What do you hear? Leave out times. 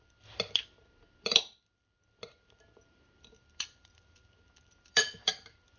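Metal fork and spoon clinking and scraping against a ceramic bowl while tossing zucchini noodles.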